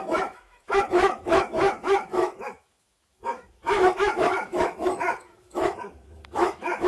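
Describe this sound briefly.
Bhotia dog (Himalayan sheepdog) guard barking.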